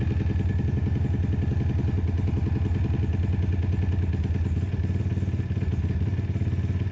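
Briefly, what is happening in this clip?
SSR 170TX pit bike's single-cylinder four-stroke engine, freshly rebuilt with a 62 mm Tbolt big bore kit and a PE28 carburettor, running steadily on its first start after the rebuild.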